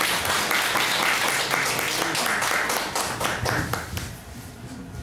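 Audience applauding, the clapping fading out about four seconds in.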